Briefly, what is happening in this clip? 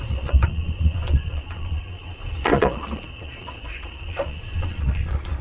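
Hands working on hoses and wiring in a van's engine bay: scattered clicks and scrapes.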